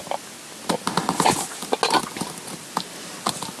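Handling noise: a few scattered clicks and knocks as something is fumbled with in an attempt to close it, the sharpest two about one and a half and two seconds in.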